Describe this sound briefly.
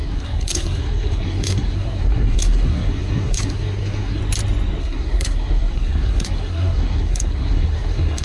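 Inside a car's cabin: engine and tyre rumble on a wet road.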